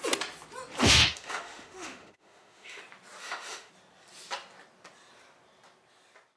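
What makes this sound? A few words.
bang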